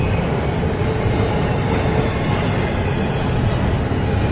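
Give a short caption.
Double-stack intermodal container cars rolling past at speed: a steady rumble and rattle of steel wheels on the rails, with thin squealing tones from the wheels that slowly drift in pitch.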